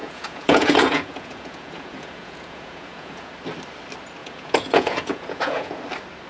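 Zip-tie tails being snipped off with small cutters, with sharp clicks and light clatter of the tool and plastic: a loud group starting suddenly about half a second in and another group about four and a half seconds in.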